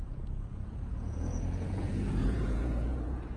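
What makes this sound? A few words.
car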